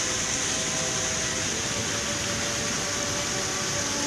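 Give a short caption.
Waterfall on the Treja river at Monte Gelato, rushing steadily: a constant, even wash of falling water close by.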